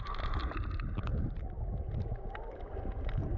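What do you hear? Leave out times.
Muffled underwater noise picked up by a camera held just below the surface: water sloshing and rumbling against the housing.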